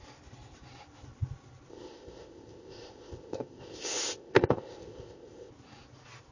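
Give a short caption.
Old sealant being wiped and scraped off a 231J transfer case housing: a faint, steady scratchy rubbing.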